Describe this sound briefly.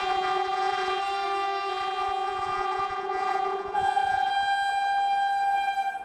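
Indian Railways WAP-4 electric locomotive's horn.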